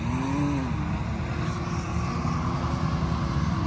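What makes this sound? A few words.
off-road vehicle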